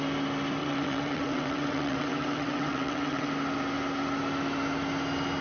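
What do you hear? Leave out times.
Volvo V70 engine idling, heard close at the air-conditioning compressor's pulley, magnetic clutch and drive belt: a steady low hum with higher whining tones that slowly waver in pitch.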